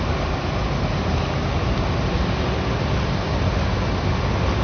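Intercity bus's diesel engine idling, a steady low rumble with no change in pace.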